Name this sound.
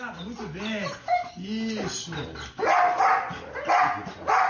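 dog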